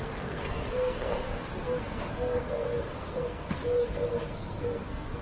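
A dove cooing: a run of short, even coos at one steady pitch, repeating about every half second, with a few faint high bird chirps over a steady outdoor hiss.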